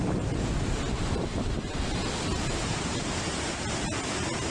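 Fast river water rushing and churning through a narrow rock gorge below a waterfall, a steady loud rush of water, with wind on the microphone.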